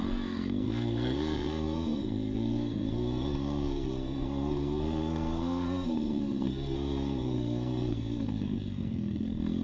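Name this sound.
motorcycle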